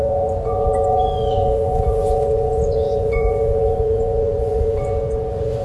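Layered chime tones: several bell-like notes held steadily together, with higher chime notes coming in now and then over them.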